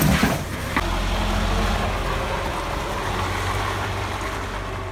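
A few knocks and clicks, then a car engine running with a steady low hum from about half a second in, slowly growing fainter.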